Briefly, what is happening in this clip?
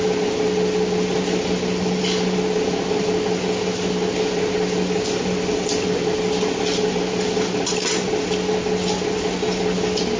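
Eating sounds: wet chewing and scattered small clicks of dishes, over a steady electrical hum.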